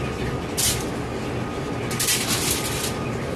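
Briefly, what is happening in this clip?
Aluminum foil crinkling and broccoli rustling as they are handled on a foil-lined baking sheet, in a few short bursts.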